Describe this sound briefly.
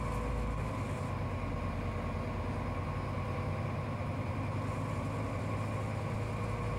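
Diesel multiple unit heard from its cab while running through station tracks: steady engine rumble and running noise with a steady whine.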